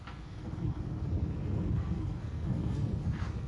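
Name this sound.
thunder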